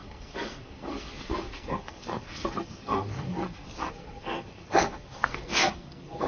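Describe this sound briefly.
A Landseer dog breathing hard as it tugs on a rope toy, amid many irregular short scrapes and knocks.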